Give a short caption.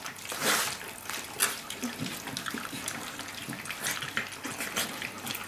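A litter of 23-day-old puppies eating their first solid food together from one round metal dish: continuous wet lapping and smacking with many irregular small clicks.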